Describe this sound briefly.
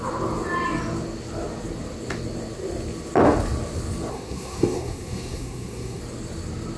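A pointed metal clay tool scrapes faintly along the edge of a damp clay sculpture as it is carved.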